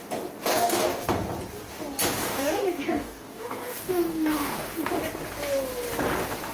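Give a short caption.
Indistinct voices in the background, with scattered knocks and rustling as bags and luggage are handled.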